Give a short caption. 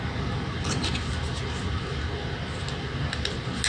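A few faint, short plastic clicks and taps from handling action figures off-camera.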